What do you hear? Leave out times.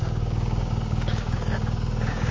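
BMW R1200GS flat-twin boxer engine idling steadily, a faint, even low hum.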